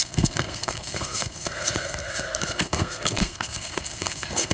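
Football trading cards handled at close range: a run of small clicks and rustles, with one sharper snap about three and a half seconds in.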